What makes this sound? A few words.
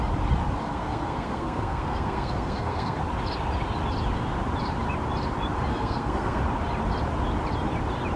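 birds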